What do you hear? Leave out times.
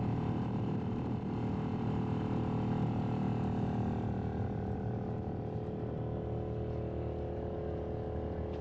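The inboard engine of the Brixham sailing trawler Vigilance running under way.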